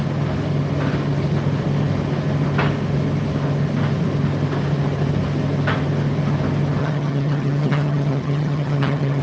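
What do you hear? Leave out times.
Indesit IDC8T3 condenser tumble dryer running: a steady low hum from the motor and turning drum, with irregular light clicks and knocks from the tumbling load.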